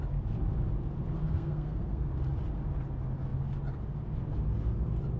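Steady low mechanical hum with a continuous low rumble beneath it.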